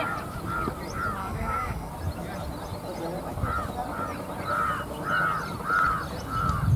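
A bird calling over and over in short arched calls, about twice a second, then a single sharp crack near the end.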